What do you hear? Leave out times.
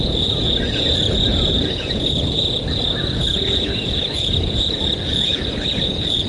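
A steady high-pitched chorus of night insects, such as crickets, trilling with a slight pulse throughout, over a low background rumble.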